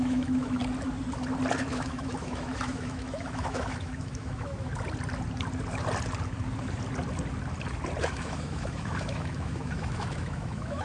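A motor running with a steady drone; its steady hum fades away over the first half. Short light knocks come now and then over it.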